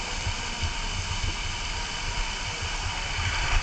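Inflatable tube sliding fast down a water slide: a steady rush of water and air, with uneven low rumbling buffets underneath.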